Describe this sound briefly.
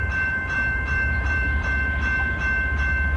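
Canadian National diesel locomotive approaching.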